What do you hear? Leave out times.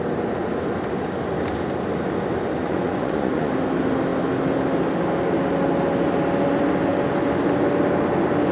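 Road and engine noise heard from inside a moving motor vehicle's cabin: a steady rush of tyres and wind with a faint whine that rises slowly.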